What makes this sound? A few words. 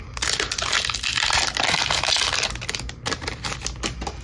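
foil wrapper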